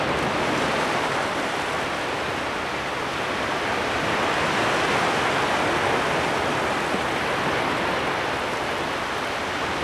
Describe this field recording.
Plage de lEspiguette, minidisc recording from 1999.